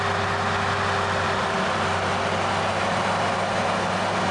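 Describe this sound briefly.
Schlüter tractor's diesel engine running steadily under load while it pulls a tillage implement through stubble. The note holds throughout.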